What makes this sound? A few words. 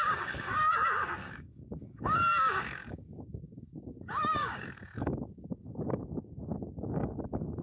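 horse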